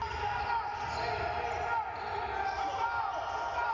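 Live basketball court sound on hardwood: a ball bouncing, a few short squeaks of sneakers, and the hum of a large hall.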